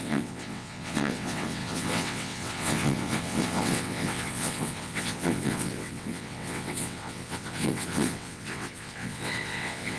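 Live catfish flopping and slapping on a perforated metal sorting tray, with irregular wet slaps and knocks as they are handled by gloved hands.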